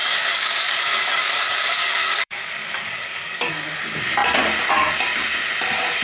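Mustard seeds and curry leaves frying in hot oil, a dense, steady sizzle and spatter of tempering. It breaks off abruptly for an instant a little over one and a half seconds in, then carries on slightly quieter.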